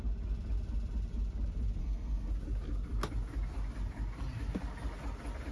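Peugeot Boxer 2.5-litre diesel engine idling, with a sharp click about three seconds in.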